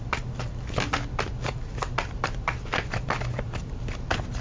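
Tarot deck being shuffled by hand: a run of faint, irregular card flicks and clicks.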